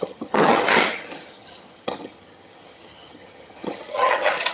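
Metal parts of a motorcycle rear suspension linkage being worked in a vise: a loud clunk and scrape about half a second in, a faint click at about two seconds and a smaller rattle near the end. This is the spacer that is stuck on its bolt being worked loose.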